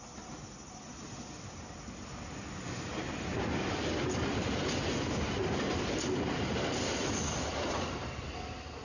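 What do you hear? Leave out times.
A level crossing warning bell rings in an even, repeating ding while a 521 series 1000-subseries electric train approaches.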